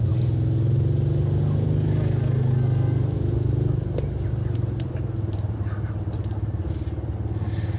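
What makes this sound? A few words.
engine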